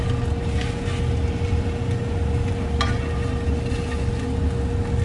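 Scrambled eggs scraped out of a nonstick skillet onto a plate: soft scraping, with a light tap of the utensil on the pan about three seconds in, over a steady low hum.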